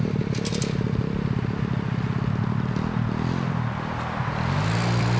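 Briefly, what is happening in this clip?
Single-cylinder engine of a 125cc pit bike running as it is ridden around, its pitch rising and falling with the throttle.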